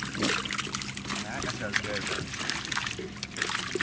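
Fish thrashing and splashing in shallow water crowded inside a net as it is hauled in, with water sloshing in many quick irregular splashes. A steady low hum runs underneath.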